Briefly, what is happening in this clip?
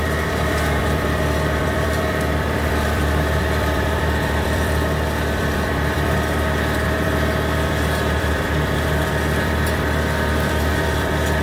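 Antonio Carraro TC5800f tractor's engine running under load with its offset flail mower cutting grass, a loud, steady mechanical drone.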